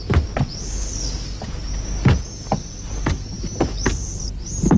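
About half a dozen soft, irregular knocks and thuds as people move about and handle objects at a wooden table, the loudest a little over two seconds in. A faint steady high-pitched whine runs underneath.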